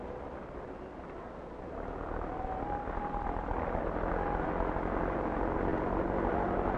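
Street traffic noise that grows louder from about one and a half seconds in, with a few short horn toots.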